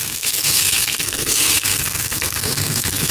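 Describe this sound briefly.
Eggs sizzling in hot oil in an iron frying pan, with a slotted turner scraping and breaking them up against the pan now and then.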